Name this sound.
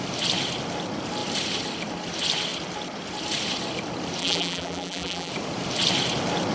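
swishing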